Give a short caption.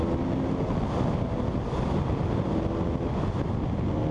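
Dirt bike engine revving hard and changing gears on a rough trail, its pitch climbing and dropping back again and again, under heavy wind and ground rumble on the bike-mounted camera's microphone.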